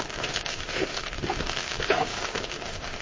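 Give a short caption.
Icy rain ticking and crackling in a fine, steady patter on an umbrella, with footsteps crunching in snow.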